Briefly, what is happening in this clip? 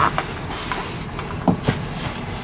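Handling of a padded fabric dagger bag and bubble wrap: soft rustling and scraping.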